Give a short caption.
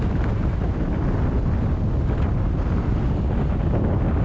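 Wind blowing over the microphone of a skier moving fast down a piste: a steady, loud rumble.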